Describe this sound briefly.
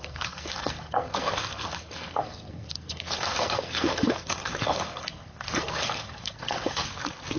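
Hands sloshing and splashing in shallow muddy water, groping through mud and weeds to catch fish by hand, in irregular bursts with wet slaps and clicks.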